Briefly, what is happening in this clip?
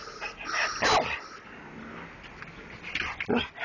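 Dogs barking and yipping in short bursts while they play-wrestle.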